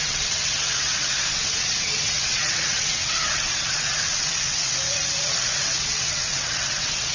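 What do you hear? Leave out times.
Steady hiss of water spraying from a dandelion hemisphere fountain nozzle and splashing into its pool, with a low steady hum underneath. Faint, indistinct voices come and go over it.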